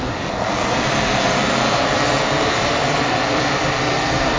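A field of 50cc modified racing scooters with their engines revving together at the race start, a dense, high buzzing that gets clearly louder about half a second in and then holds.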